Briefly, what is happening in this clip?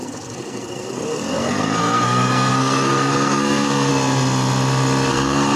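Yamaha 2 hp two-stroke outboard motor throttled up from low revs.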